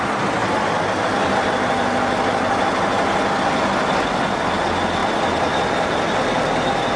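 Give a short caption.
A heavy vehicle engine runs steadily and loudly.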